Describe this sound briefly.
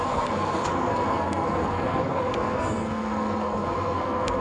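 Steady rush of wind and road noise on a bicycle-mounted camera while riding, with a constant hum underneath and a few faint clicks.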